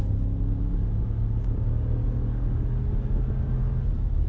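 2019 Ram 1500 pickup's engine pulling the truck along, heard from inside the cab: a steady low drone whose pitch shifts slightly midway.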